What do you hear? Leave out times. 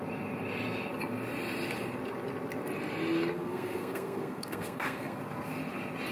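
A person quietly chewing a mouthful of lamb-and-rice stuffed vine leaf (dolma), over a low steady room hum.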